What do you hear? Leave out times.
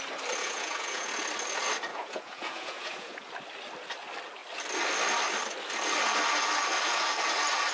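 Yacht sheet winch being cranked.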